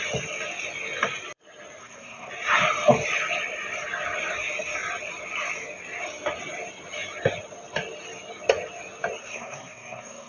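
Raw chicken pieces frying in hot oil in a karahi, with a faint steady sizzle, while a wooden spatula stirs them, scraping and knocking irregularly against the pan.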